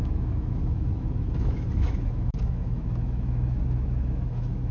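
Steady low rumble of a 2004 CI Riviera motorhome driving along a city street, heard from inside the cab: engine and tyre noise, with a short knock about two seconds in.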